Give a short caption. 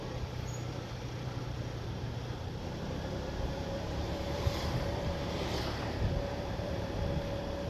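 Engine and road noise of a moving vehicle, heard from inside it: a steady low hum.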